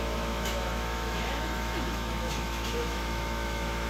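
Steady hum and drone of glassblowing-studio equipment, the glass furnace and its blowers, under faint background chatter. A couple of light clicks come about half a second and two and a half seconds in.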